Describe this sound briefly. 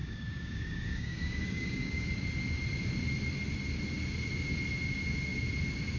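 Airliner jet engines heard from inside the cabin.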